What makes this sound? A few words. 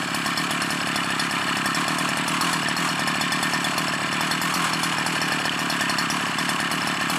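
trimmer engine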